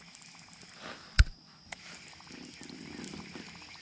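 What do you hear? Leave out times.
Fishing reel and a Berkley Choppo topwater prop bait being cast and retrieved.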